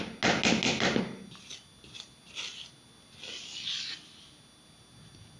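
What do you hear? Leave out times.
A spoon stirring flour mix in a ceramic bowl.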